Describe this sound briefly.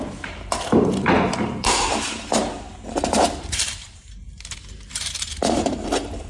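Plastic wall-socket modules and a clear plastic mounting frame being handled: irregular clicks and knocks of plastic against plastic and against a wooden tabletop.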